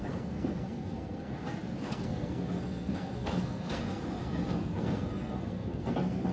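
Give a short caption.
Tatra-Yug K1M8 tram running along the track, heard from inside the passenger saloon: a steady rumble of wheels on rail with scattered clicks over the rail joints. A faint thin whine comes and goes now and then.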